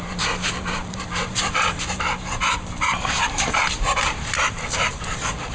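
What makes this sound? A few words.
dog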